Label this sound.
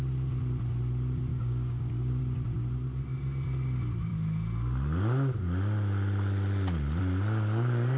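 car engine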